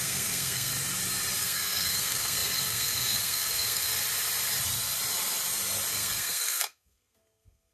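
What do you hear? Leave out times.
Craftsman cordless drill running steadily at full speed, drilling a pilot hole up through an RV's ceiling and roof.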